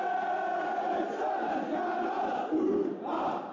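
A crowd of football fans singing a terrace chant together in unison, holding long notes, with a short break and a rising note about three seconds in.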